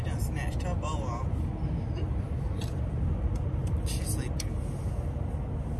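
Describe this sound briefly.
Steady low rumble of road and engine noise inside a moving car.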